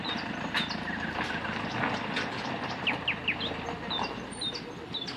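Small birds chirping in many short, high calls over a steady low background noise.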